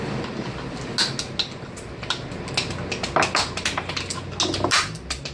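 Crab shells being cracked and broken apart by hand: a string of irregular sharp cracks and clicks, the loudest a little past the middle.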